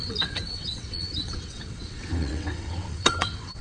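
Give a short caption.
Small birds chirping quickly and continuously in the background, with a few scattered sharp clinks and knocks.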